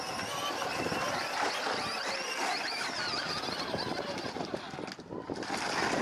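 A children's battery-powered ride-on quad bike driving over dirt and gravel, its small electric motor and plastic gearbox whining in a high, wavering pitch over the rumble of its wheels. The whine drops out briefly about five seconds in.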